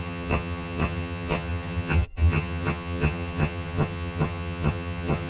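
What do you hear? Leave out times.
Tent pegs being hammered in.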